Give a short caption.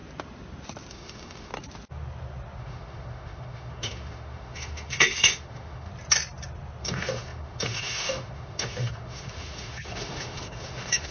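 Water splashing in a concrete sink trough as a metal cookpot is rinsed by hand, with sharp clinks of the metal pot in two clusters.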